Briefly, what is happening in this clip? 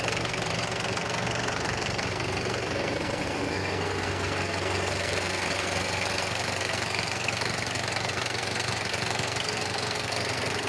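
A Mahindra 475 DI Sarpanch tractor's four-cylinder direct-injection diesel engine idling steadily, heard close up at the open engine bay.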